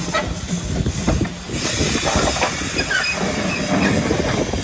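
Quarry Hunslet narrow-gauge steam locomotive running along the track under steam: a busy stream of exhaust and steam hiss mixed with the clatter of its wheels and motion on the rails.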